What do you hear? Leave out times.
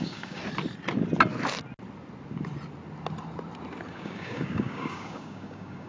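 Stunt scooter wheels rolling on concrete.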